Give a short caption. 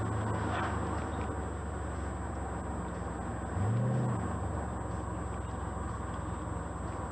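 1969 Corvette C3 Stingray V8 engine on the road, heard from inside the car over tyre and wind noise. The engine note steps up and down as the car slows and accelerates through bends.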